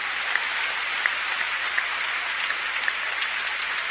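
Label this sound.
crowd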